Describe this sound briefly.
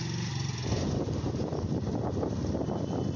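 Motorcycle engine running steadily as it pulls away.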